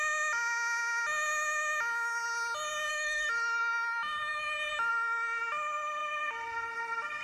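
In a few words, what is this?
ambulance siren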